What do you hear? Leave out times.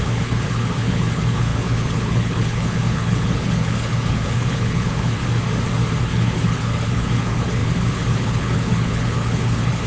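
Steady low hum and whir of a fan running, unchanging throughout.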